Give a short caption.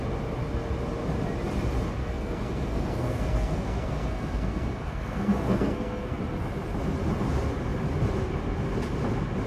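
Toei 5300 series subway train (set 5308F, Mitsubishi GTO-VVVF traction equipment) running between stations, heard from inside the car: a steady rumble of wheels and motors.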